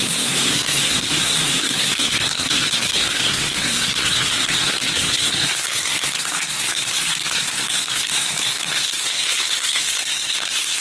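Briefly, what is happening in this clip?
Lamb rib chops frying in fat on a hot steel saj pan: a steady sizzle full of fine crackling.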